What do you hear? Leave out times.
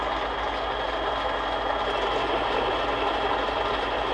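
Small benchtop metal lathe running steadily under power, turning down the threaded end of an allthread rod with light cutting passes.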